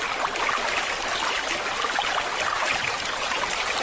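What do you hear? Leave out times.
Small stream babbling and trickling steadily over stones.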